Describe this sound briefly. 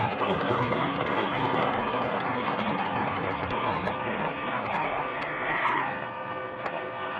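Scooter engine running steadily while riding.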